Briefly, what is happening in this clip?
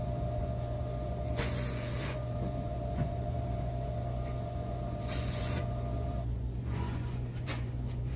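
Steady low hum of shop machinery.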